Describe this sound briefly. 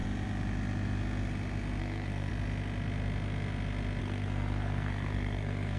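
Kubota mini excavator diesel engines running steadily, the engine note shifting slightly as the hydraulics are worked.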